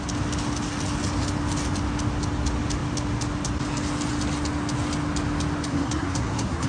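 Garden impact sprinkler ticking rapidly and regularly as its arm knocks round, over a steady low hum and the faint hiss of the spray.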